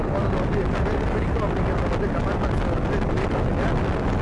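Loud, steady wind buffeting on the microphone of a moving motorcycle, with the bike's running noise rumbling underneath.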